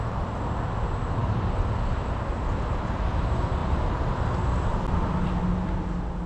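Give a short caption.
Car driving along a road: steady engine and tyre rumble.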